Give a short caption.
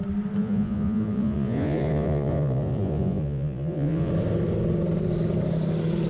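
Car engines revving hard and accelerating in an underground car park: boy racers 'tunnel blasting', screaming through for the noise.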